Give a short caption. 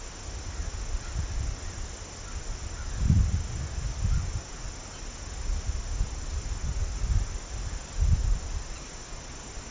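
Steady high-pitched chorus of crickets and other insects, with irregular low rumbles and thumps close to the microphone.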